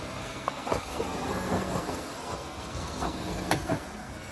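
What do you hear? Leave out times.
Volkswagen Touareg's engine working hard as it climbs a steep rutted rocky track, with sharp knocks from tyres rolling over loose rocks.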